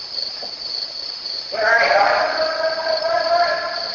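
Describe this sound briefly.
Crickets chirping in a steady high trill throughout.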